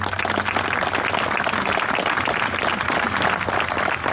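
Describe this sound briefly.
Large crowd applauding.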